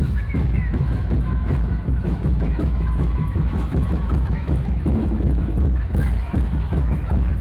Altstadt, Erfurt, Deutschland - Carnival Procession
A typical procession during the festivities of carnival. Moderator announces the order of associations passing. Binaural recording.
Thüringen, Deutschland, Europe, 19 February, 11:00